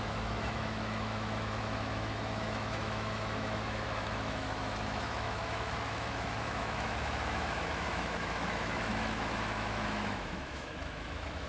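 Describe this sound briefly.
Diesel engine of a wheeled excavator running steadily under load while it digs sludge.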